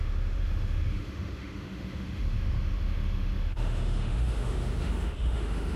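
Car engine running, heavy and steady in the bass; the sound shifts abruptly about three seconds in.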